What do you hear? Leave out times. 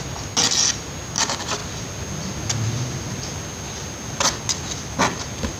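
Young kittens scuffling on a blanket: scattered soft rustles and a handful of short, sharp scratches of paws and claws on the fabric.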